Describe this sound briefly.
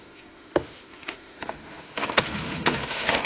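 Brown paper takeaway bag and paper food wrapper crinkling and rustling in several bursts as they are handled, with a few light knocks on a table.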